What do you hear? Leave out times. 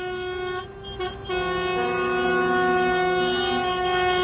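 Truck air horns from a passing lorry convoy sounding in protest: a few short toots.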